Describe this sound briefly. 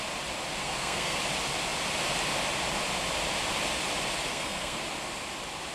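Strong gusty wind rushing through trees. It swells and eases in long gusts.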